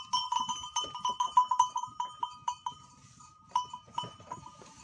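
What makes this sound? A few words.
livestock bells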